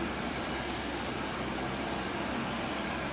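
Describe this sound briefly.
Single turboprop engine of a Cessna Grand Caravan running steadily at low power as it taxis, mixed with the steady hiss of heavy rain.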